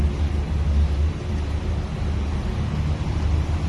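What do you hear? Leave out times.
Car engine idling: a steady low hum.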